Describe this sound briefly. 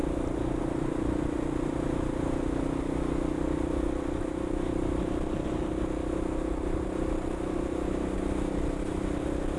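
Kawasaki KLR dual-sport motorcycle's single-cylinder engine running steadily at cruising speed. Its even drone sits over a constant low rumble of road and wind noise.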